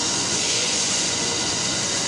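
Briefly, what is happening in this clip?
Steady drone of running textile-mill machinery: an even rush of noise with several steady whining tones over it, unchanging throughout.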